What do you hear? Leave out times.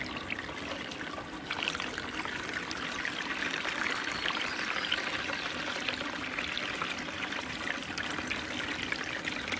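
Water pouring and trickling steadily down a gold cube's stacked sluice trays and out through a sluice as it washes scooped beach black sand, with a faint steady hum underneath.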